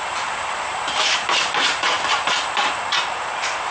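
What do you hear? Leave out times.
Painting supplies handled on a table.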